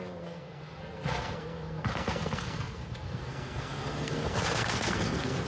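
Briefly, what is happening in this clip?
A Mitsubishi Lancer Evolution rally car passing close at speed on a gravel stage.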